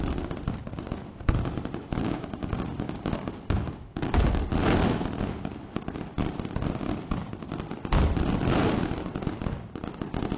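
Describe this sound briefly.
Aerial fireworks display: shells bursting one after another in many sharp bangs.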